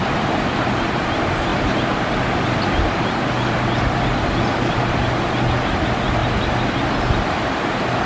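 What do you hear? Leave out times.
Steady rushing of water spilling over a low concrete dam.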